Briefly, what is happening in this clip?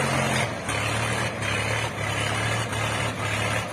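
New Holland 3630 tractor's three-cylinder diesel engine working hard to haul two loaded sugarcane trolleys through mud.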